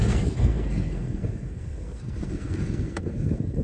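Outdoor ambient noise at a busy car market: a loud, irregular low rumble with no clear voices, and a single sharp click about three seconds in.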